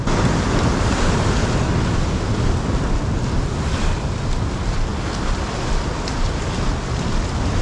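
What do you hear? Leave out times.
Wind buffeting the microphone over the steady wash of rough surf breaking along a jetty.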